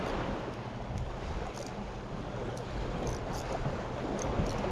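Wind buffeting the microphone over sea waves washing against the shore, with a few faint light ticks.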